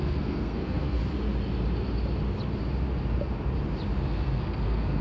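Steady road traffic noise, a continuous low rumble from vehicles on the road and the expressway overhead.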